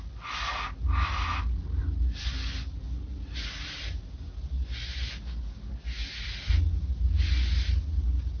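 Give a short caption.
Short puffs of breath blown through a drinking straw onto wet acrylic pour paint to push the cells outward.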